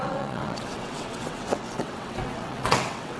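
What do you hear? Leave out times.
Raw beef being handled and cut with a knife on a wooden cutting board: a steady soft background with a few sharp knocks.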